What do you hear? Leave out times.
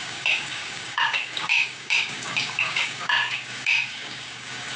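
Sliced onions and ground spices frying in oil in a frying pan, with a steady sizzle.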